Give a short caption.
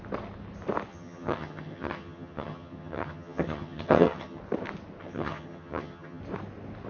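Footsteps of a person walking along a park path at a steady pace, each step a short crunch. A faint steady low hum runs underneath.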